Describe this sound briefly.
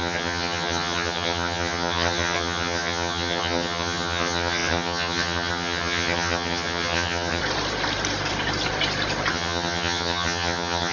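Aquarium water trickling steadily, with a low steady hum underneath.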